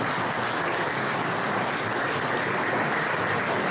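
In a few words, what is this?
applause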